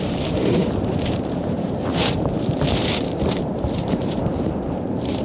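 Strong wind buffeting the microphone, a steady rumbling rush that surges in gusts several times.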